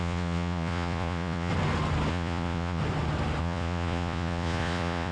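Motorboat engines running steadily with a continuous low hum, mixed with wind noise on the microphone and the wash of water.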